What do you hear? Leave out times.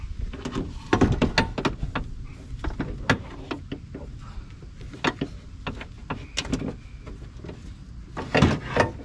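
Irregular metallic clunks, knocks and rattles of a power window motor and regulator being handled and fitted inside a car door's hollow inner panel, coming in clusters with quieter pauses between.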